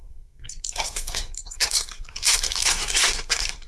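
Shiny foil trading-card pack wrapper crinkling and tearing as it is ripped open by hand, a run of crackly rustles that is loudest about two and a half to three and a half seconds in.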